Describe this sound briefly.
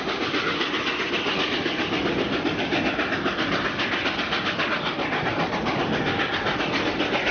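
Narrow-gauge passenger cars rolling over the rails, a steady clatter and rattle of wheels and car bodies.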